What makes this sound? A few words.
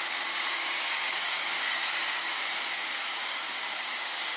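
diesel train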